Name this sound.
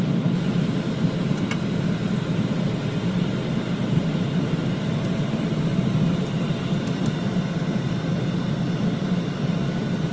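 airplane engine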